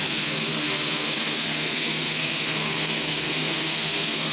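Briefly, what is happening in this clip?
A shower running steadily, water spraying and splashing in a continuous even hiss.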